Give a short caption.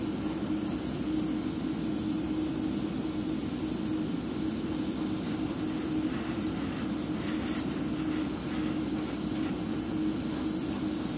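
Airbrush setup running while the model's base coat is sprayed: a steady motor hum with an even hiss of air.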